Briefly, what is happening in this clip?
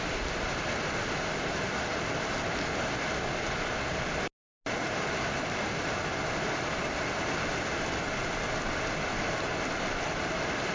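Steady noise of a Hanshin 5500 series electric train heard from the front of the train.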